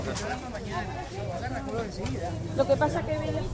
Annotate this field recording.
All saturdays there is a vegetable market.